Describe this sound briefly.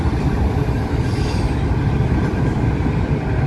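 Norfolk Southern intermodal freight train rolling past, its wheels making a steady rumble on the rails.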